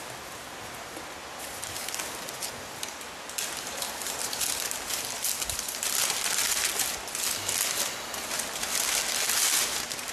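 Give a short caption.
Crumpled packing paper rustling and crinkling as a wrapped item is lifted out of a cardboard box and unwrapped.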